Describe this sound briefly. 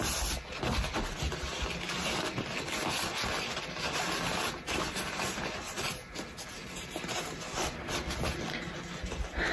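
Blue sterilization wrap rustling and crinkling as its corners are folded and pressed flat around a bowl, in faint, irregular crackles and swishes.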